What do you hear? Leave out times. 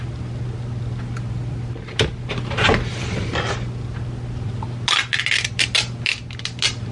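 Kitchen food-preparation sounds: scattered clinks and taps of strawberries, a stainless steel strainer, a yogurt cup and a glass dessert cup being handled.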